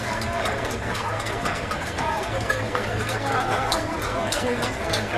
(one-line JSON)
{"title": "Kottbusser Straße/Hermannplatz - Mietendeckel Protest", "date": "2021-04-15 18:25:00", "description": "After the federal constitutional court ruled the \"Mietendeckel\" (rentcap) in Berlin null, around 10.000 Berliners gathered on the same day to protest the ruling.\nRecorded in the middle of the protest on a sound device recorder with Neumann KM 184 mics.", "latitude": "52.49", "longitude": "13.43", "altitude": "42", "timezone": "Europe/Berlin"}